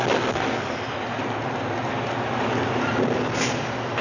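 A heavy truck's engine running steadily, a continuous rumble with a low hum under it.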